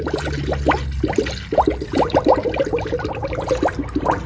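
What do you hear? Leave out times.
50/50 antifreeze coolant being poured from a plastic jug into a plastic funnel on a car's cooling system, with a run of short, irregular glugs and splashes.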